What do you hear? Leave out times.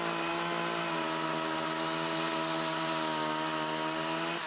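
Poulan Pro two-stroke gasoline chainsaw cutting into the top of a standing log stump: the engine revs up to full throttle and holds through three long cuts, dropping back to idle between them, the last cut the loudest.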